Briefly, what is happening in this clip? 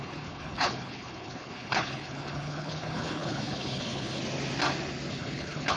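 Lothian double-decker buses passing close by in street traffic, their diesel engines running.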